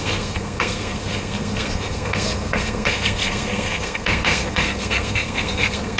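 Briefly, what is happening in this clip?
Chalk writing on a blackboard: faint scratching strokes and irregular sharp taps as the chalk strikes the board.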